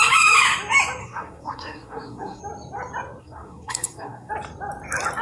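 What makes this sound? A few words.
rooster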